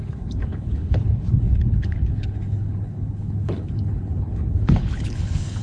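Steady low rumble of water and wind around a fishing kayak on the sea, with a few light knocks. The sharpest knock comes about five seconds in.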